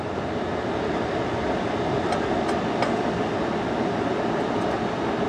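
Steady rushing background noise, with a few faint light clicks about halfway through as the stone pipe is set down on the coiled metal stove element.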